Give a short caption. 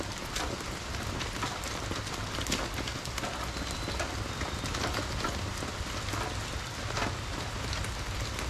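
Steady rain falling on wet leaves and ground: an even patter of many small drops, with no let-up.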